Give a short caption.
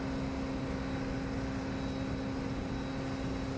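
Steady mechanical drone of airliner ground noise on an airport apron: a hum made of several fixed tones.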